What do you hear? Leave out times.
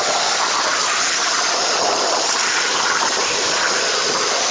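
Plasma cutting torch on a CNC plasma table cutting 14-gauge steel: a loud, steady hiss of the arc and its compressed air.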